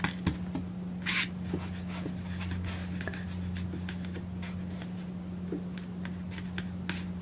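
Many small sharp clicks and short scratchy rustles from hands working Neocube neodymium magnet balls and pressing sand, over a low steady hum. The sound cuts off abruptly near the end.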